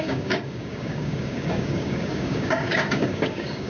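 Busy restaurant din: a steady rumbling hum with a few sharp clinks of chopsticks and ceramic tableware.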